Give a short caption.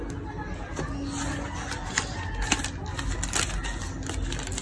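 Thin plastic wrapping crinkling and rustling in the hands as a laptop charger is unwrapped.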